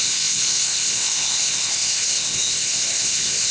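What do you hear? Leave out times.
Steady, loud hiss of air venting from a train coach's alarm-chain emergency brake valve, the brake pipe emptying after the chain was pulled.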